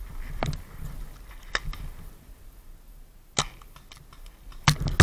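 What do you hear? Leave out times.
Paintball markers firing: scattered sharp pops, mostly faint.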